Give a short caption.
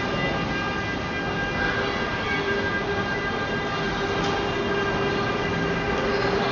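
SBB Re 450 electric locomotive standing at the platform, its electrical equipment giving a steady electric hum and whine made of several held tones.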